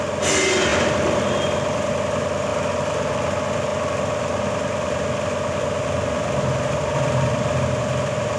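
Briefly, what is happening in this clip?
A motor running steadily.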